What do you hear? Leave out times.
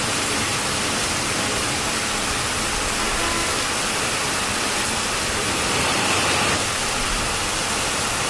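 Heavy rain pouring steadily onto leaves and ground, a dense even hiss.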